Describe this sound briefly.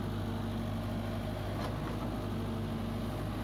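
Diesel engine of a Komatsu WB140 backhoe loader running steadily at an even speed.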